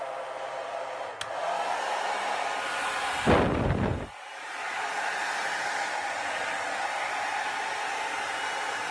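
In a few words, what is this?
hair dryer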